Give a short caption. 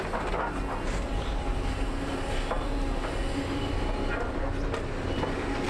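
Doosan excavator running under a steady hydraulic hum while its demolition grapple crunches and rips the wooden framing and sheet-metal siding of a pole barn, with wood cracking and splintering.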